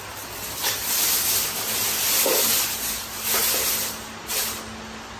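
Soft rustling of a plastic bag being handled, in a few swells, with a few light taps and clicks.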